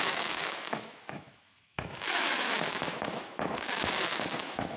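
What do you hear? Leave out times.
Firework barrage cake (Frenzy, a 90-shot barrage) firing.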